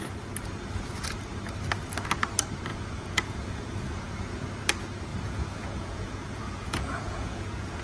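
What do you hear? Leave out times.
Scattered light metallic clicks and clinks of hand tools and car parts being handled.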